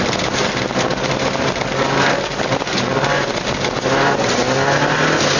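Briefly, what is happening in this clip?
Car engine heard from inside the cabin.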